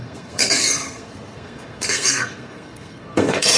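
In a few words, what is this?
kitchen utensils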